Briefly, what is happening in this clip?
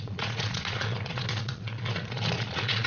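Plastic zip-top bag crinkling and rustling as it is handled and pulled open, in irregular small crackles and clicks. A low steady hum runs underneath.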